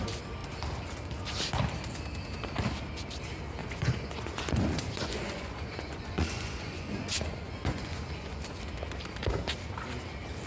Soundscapes > Urban
Cancha baloncesto Valparaiso
Soundscape of people playing basketball in a street court.
Chile, field, game, Valparaiso